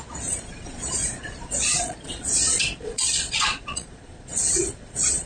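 Hand tool working metal at the front drum-brake hub of a Honda TMX 125: a string of short metallic strokes, one or two a second, with a couple of sharp clinks about halfway through.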